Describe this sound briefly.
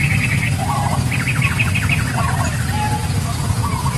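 Small birds calling.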